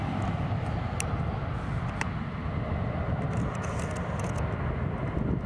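Jet engines of a departing easyJet airliner climbing out after takeoff, heard from the ground as a steady, loud low rumble. A couple of sharp clicks come about a second and one and a half seconds in.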